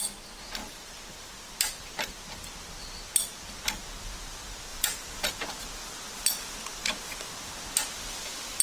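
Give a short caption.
Steel high-lift farm jack (Forest Master FMFJ) being pumped by its handle under load.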